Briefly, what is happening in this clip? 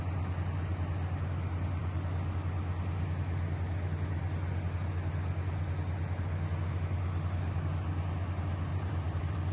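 Water well drilling rig running steadily: a constant low engine drone with a rushing hiss of compressed air blasting muddy water and cuttings up out of the borehole.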